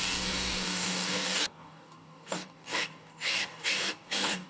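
Cordless drill with a twist bit boring into a trailer's steel chassis: a steady whir that cuts off suddenly under two seconds in, followed by a string of short scraping bursts, about two a second.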